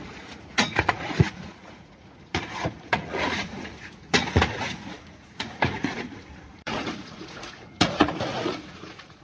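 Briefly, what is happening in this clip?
Food-preparation sounds: repeated bursts of splashing and clattering with sharp clinks, broken off abruptly a few times.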